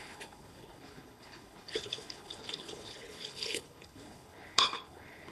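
Water poured from a small steel pot into a clay pot of kadhi, splashing into the liquid. About four and a half seconds in there is one sharp metal clink, and near the end a spoon stirs the pot.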